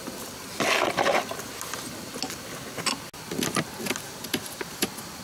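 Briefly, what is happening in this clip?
Irregular light metallic clicks and clinks of small pump parts and tools being handled during work on a pressure-washer pump head.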